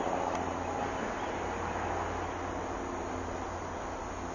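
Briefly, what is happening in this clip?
Steady high-pitched insect buzzing over a low, even rumble of background noise.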